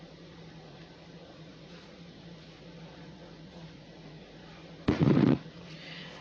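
A steady low kitchen hum, broken about five seconds in by a loud half-second clatter of several quick knocks as the sauce jar is handled over the glass baking dish.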